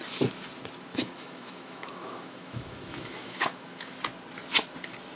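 Tarot cards being handled and laid out, about six separate faint card snaps and taps a second or so apart.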